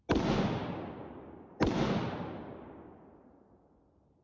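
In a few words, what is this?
rifle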